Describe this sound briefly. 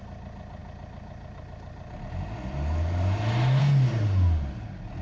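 A short chime.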